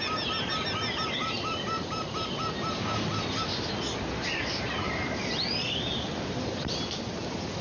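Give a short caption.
Caged small birds chirping.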